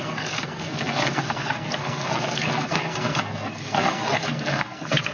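Tap water pouring into a metal pot of green-lipped mussels, splashing over the shells as hands turn and rinse them.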